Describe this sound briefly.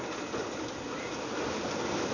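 Liebherr R 980 demolition excavator at work: a continuous din of the machine and breaking, falling building material, with a couple of sharp knocks.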